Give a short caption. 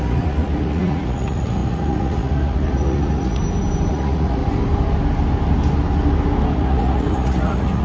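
Steady street traffic rumble with people talking nearby.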